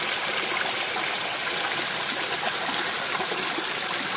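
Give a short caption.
Small mountain stream running over stones: a steady rush and trickle of flowing water.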